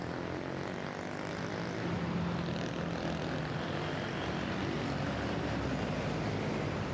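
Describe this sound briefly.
Busy city street traffic: cars and motorbikes running and passing in a steady roar of engine and tyre noise.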